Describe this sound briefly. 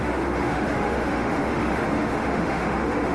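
Belarus MTZ-50 tractor's diesel engine running a corn-shelling machine off its power take-off: a loud, steady mechanical din with the rush of grain through the machine.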